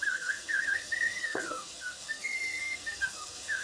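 A person whistling a tune: a single high note that wavers and slides up and down in short phrases with brief breaks between them. There is one short knock about one and a half seconds in.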